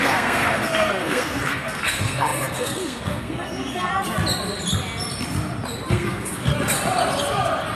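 Indoor basketball game: a ball bouncing on a hardwood court and a few short sneaker squeaks, over spectators' chatter.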